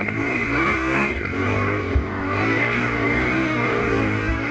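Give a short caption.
Honda TRX450R quad's single-cylinder four-stroke engine revving hard, its pitch climbing and falling again and again as the rider throttles on and off around the track. A few sharp knocks are heard along the way.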